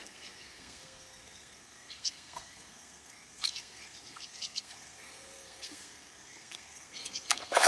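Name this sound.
fish splashing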